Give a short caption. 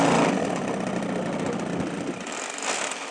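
Model aircraft two-stroke petrol engine, a DLE 35 RA turning a 19x8 propeller, running on the ground. Late on it is revved up and throttled back several times, the pitch rising and falling with each run-up.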